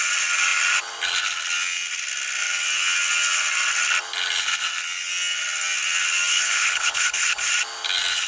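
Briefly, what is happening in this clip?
A bowl gouge cutting the inside of a hard, dense red mallee burl spinning on a wood lathe: a continuous scraping cut with rapid chatter.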